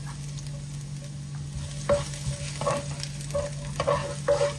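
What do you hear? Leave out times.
Chopped garlic sizzling in hot oil in a nonstick wok.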